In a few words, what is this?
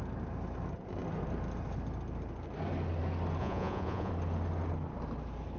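boat engine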